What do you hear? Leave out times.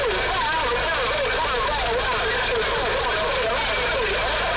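CB radio receiving a distant station: a garbled, warbling voice over steady static and a low hum.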